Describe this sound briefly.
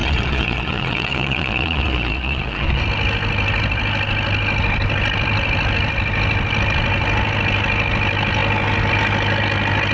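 Diesel engines of vintage Fortschritt tractors pulling ploughs, running steadily under load as a low, even hum.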